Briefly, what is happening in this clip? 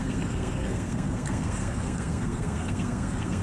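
Ducklings peeping in short, rapid little bursts of high notes, several times, over a steady background noise.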